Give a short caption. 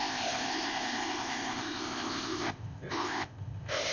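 Lawn power equipment running steadily.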